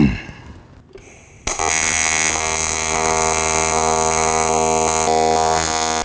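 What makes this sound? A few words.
welding arc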